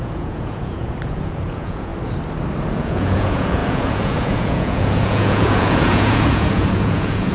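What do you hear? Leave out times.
City street traffic: a low rumble.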